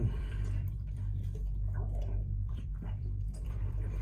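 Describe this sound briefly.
Close-up eating sounds: chewing and wet, sticky squelches as saucy peri-peri chicken is pulled apart by hand, with scattered small clicks and smacks.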